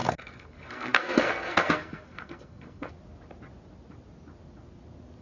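Skateboard clattering: a few sharp knocks and scrapes about a second in, then a quiet stretch with a few faint clicks.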